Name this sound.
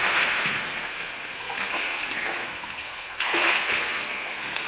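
pool water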